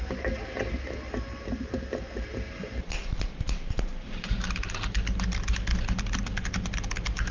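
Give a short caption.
Typing on a Keychron K3 low-profile optical mechanical keyboard.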